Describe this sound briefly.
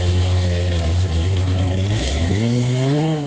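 Camaro ZL1's supercharged V8 idling close by with a steady low note.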